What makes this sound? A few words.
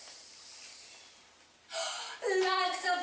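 voice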